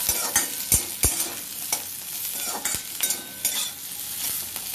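Carrot and capsicum strips sizzling in butter in a metal wok while a spatula stirs and scrapes them. The spatula knocks against the pan several times, most of them in the first second and a half.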